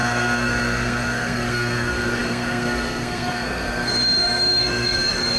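Steady electrical hum and a thin high whine from a stationary Shinano Railway SR1 series electric train, the whine and overall level rising from about three and a half seconds in.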